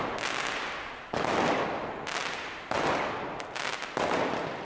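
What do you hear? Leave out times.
Weco Sky Artist 19-shot firework battery firing.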